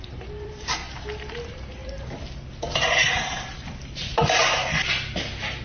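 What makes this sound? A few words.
stirring pot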